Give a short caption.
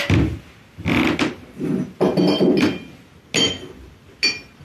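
Irregular small knocks and rustles in a small room.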